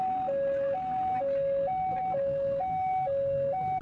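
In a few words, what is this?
alarm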